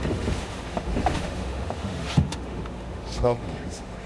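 Steady low hum of a car's engine and tyres heard from inside the moving cabin, with a few brief voices.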